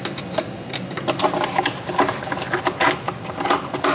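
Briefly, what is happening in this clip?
Irregular clicks and light metallic taps of a hand tool working the gib adjustment screws on a milling machine's Z-axis column, taking up play in the slide.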